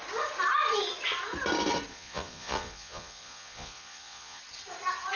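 A glass pot lid being set onto a steel cooking pot, giving a few light knocks and clinks spread over several seconds, with faint voices talking in the background.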